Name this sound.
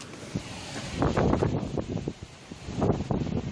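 wind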